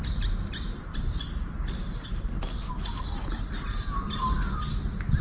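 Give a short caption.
Small birds chirping and twittering in short calls and little pitch glides, over a steady low background rumble.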